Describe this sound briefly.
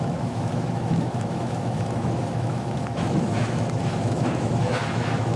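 Pork sizzling on a hot grill: a steady sizzle with occasional louder pops.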